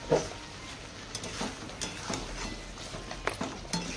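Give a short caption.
Potato wedges in masala sizzling in a steel kadai.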